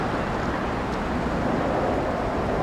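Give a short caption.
Steady rumble of an approaching train, slowly growing louder.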